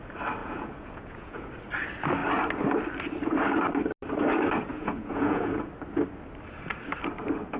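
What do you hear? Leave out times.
Sewer inspection camera's push cable being fed off its reel and down the pipe.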